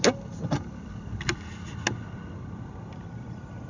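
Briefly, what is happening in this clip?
Scattered clicks and knocks of a camera being handled and repositioned, about nine taps in all.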